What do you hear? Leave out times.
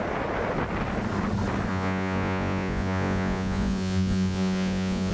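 FPV model aircraft's motors and propellers heard from its onboard camera: a steady buzzing hum with wind rushing over the microphone.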